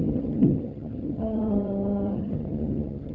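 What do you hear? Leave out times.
Dogsled runners sliding over a packed snow trail, a steady rumbling scrape.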